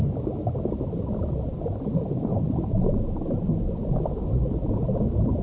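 Muffled rush of water: a dull, low wash with no high end, which starts and stops abruptly.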